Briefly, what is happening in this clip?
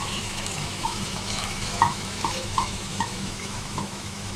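Chopped tomato and onion frying gently in coconut oil in a pan.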